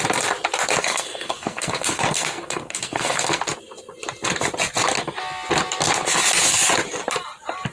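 A plastic packet of pink grapefruit facial cleansing wipes crinkling as it is handled and opened and a wipe is drawn out: dense, irregular crackles that thin out near the end.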